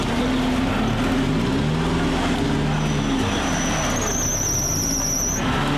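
Off-road 4x4 engine revving up and down over and over under heavy load, with a thin high whine through the middle that cuts off suddenly.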